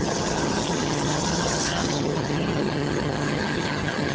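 Steady wind buffeting the microphone on open water, with faint scattered clicks from a spinning reel being wound.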